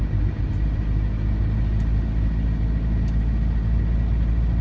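Isuzu Panther 2.3's four-cylinder diesel engine running steadily at low speed, heard from inside the cabin, with road noise from the wet street. A few faint sharp ticks sound over it.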